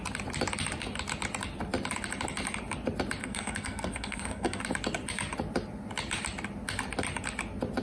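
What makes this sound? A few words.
mechanical keyboard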